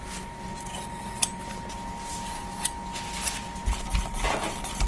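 Silicone spatula scraping and knocking against a stainless steel mixing bowl as meringue is stirred together with food colouring, over a faint steady hum. A few light clicks at first, then louder knocks and scraping about four seconds in.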